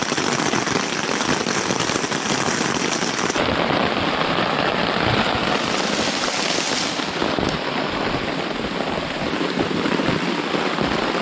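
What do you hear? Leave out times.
Heavy rain falling on a tent fly and a nylon tarp: a dense, steady hiss of rain with many sharp single drop hits.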